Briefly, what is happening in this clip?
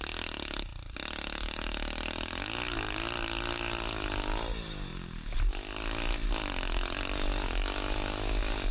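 Dirt bike engine being ridden hard, its pitch climbing and dropping again and again as the throttle is opened and closed, with a few sharp knocks along the way.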